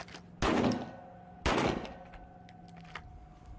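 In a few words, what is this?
handgun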